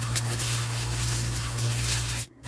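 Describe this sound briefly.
Bell pepper and green chilli strips sizzling in hot oil with oyster sauce just poured into the pan, an even fine crackle over a steady low hum.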